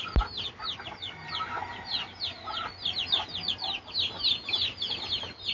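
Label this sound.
chicken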